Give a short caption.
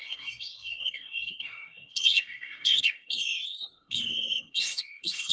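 Oriental magpie-robin (kacer) singing continuously: fast runs of varied whistled notes and rising and falling sweeps, in bursts with short pauses between them.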